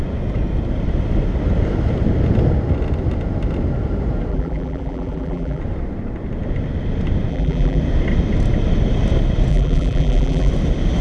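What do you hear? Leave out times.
Airflow rushing over a camera microphone mounted on a hang glider's wing in flight.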